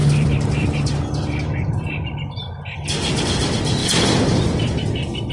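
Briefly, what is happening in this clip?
A bird's wings flapping in noisy bursts.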